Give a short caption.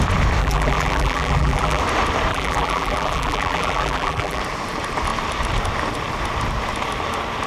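Mountain bike rolling along a loose gravel trail: tyres crunching and the bike rattling over stones.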